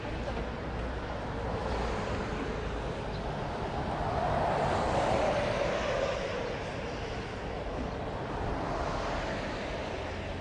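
A road vehicle passing along the street: its engine and tyre noise swells to a peak about five seconds in and fades away, over a steady background of traffic.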